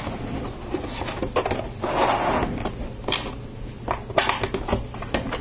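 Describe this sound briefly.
Plastic Lego pieces clicking and clattering as they are handled and pressed onto a large molded plastic boat hull, with irregular sharp clicks and a few short rattling scrapes among the loose parts.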